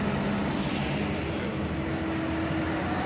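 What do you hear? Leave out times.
Farm tractors' diesel engines running as a column of tractors drives past.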